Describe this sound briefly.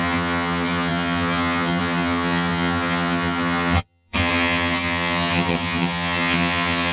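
Fire truck's diesel engine running at a steady speed, with a strong, even hum that does not change.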